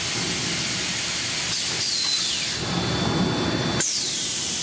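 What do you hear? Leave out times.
Fully electric extrusion blow molding machine cycling, its machine noise broken by long hissing blasts of compressed air.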